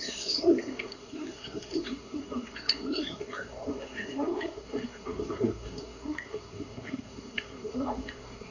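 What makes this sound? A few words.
soldering iron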